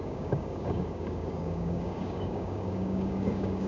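Car engine idling, heard from inside the cabin: a steady low hum, with a couple of light clicks in the first second.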